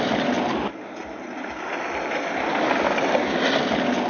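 Downhill skateboard wheels rolling on asphalt at speed, a steady rushing noise. It drops abruptly about a second in, then builds up again as riders come through.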